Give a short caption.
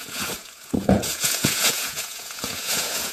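Clear plastic wrap crinkling and crackling as a plastic-wrapped bundle of books is handled and pulled open, with a few knocks of books set down on a wooden table.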